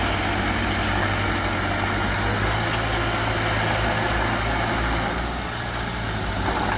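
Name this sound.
diesel engine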